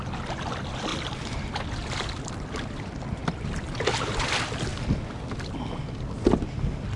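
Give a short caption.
Steady wind buffeting the microphone, with several bursts of water splashing as a hooked striped bass thrashes at the surface beside the kayak.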